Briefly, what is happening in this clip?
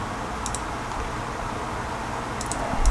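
Computer mouse clicks over a steady hiss: a single click.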